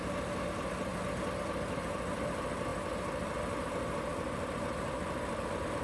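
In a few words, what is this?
diesel locomotive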